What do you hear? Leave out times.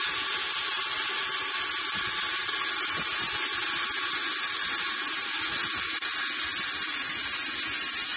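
Automatic aluminium-spinning machine running as it forms a kettle body: a loud, steady whirring hiss with a faint constant whine.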